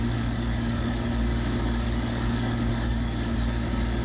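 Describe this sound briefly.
Cessna TU-206D's turbocharged six-cylinder Continental engine and propeller running at a steady drone in flight.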